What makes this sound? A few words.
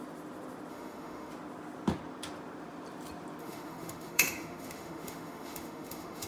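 spoon and bowl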